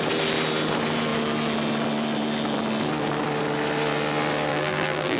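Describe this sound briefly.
Motorcycle engine running on the move, heard from on board.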